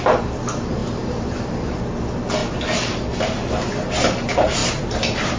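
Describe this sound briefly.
A spoon scraping and tapping in an ice cream carton as soft ice cream is scooped out and dropped into a cake pan: scattered scrapes and clicks.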